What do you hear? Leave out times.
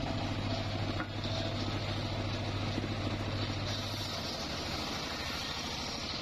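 Engine-driven homemade circular sawmill running, its blade cutting lengthwise through a mahogany log with a steady machine hum and a hissing rasp of sawing.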